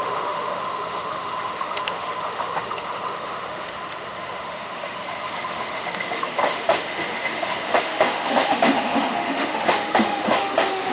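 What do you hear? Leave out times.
ICF electric multiple-unit local train running.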